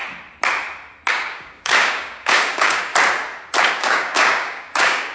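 A group of people clapping in unison, beating out the ta-ti-ti rhythm said to underlie most Greek songs. Steady claps alternate with runs of quicker ones, and each clap rings on in a large hall.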